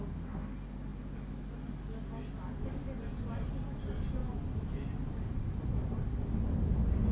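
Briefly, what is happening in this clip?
Running noise inside a Badner Bahn light-rail car on street track.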